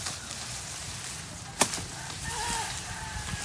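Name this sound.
goat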